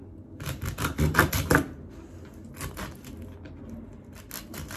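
Small kitchen knife tapping, clicking and scraping against a wooden cutting board while cutting raw chicken, in a few quick clusters, the loudest about a second or two in.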